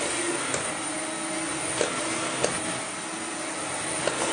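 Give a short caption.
Makita DVC560 cordless upright vacuum cleaner, with a brushed motor on two 18 V batteries and its dust bag a bit full, running steadily with a high whine as it is pushed back and forth over a rug and a laminate floor. Occasional faint clicks sound over it.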